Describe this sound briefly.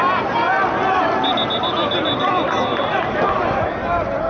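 Football practice field ambience: voices of players and coaches calling out across the field.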